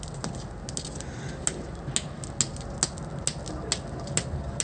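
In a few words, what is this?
rooster, straw fire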